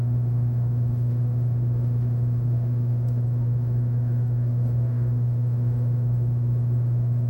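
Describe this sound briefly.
Steady low hum, with a few faint light clicks of small metal latch parts being handled.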